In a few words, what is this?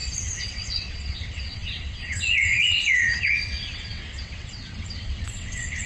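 songbird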